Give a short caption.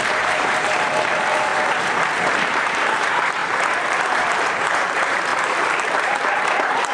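Audience applauding steadily throughout.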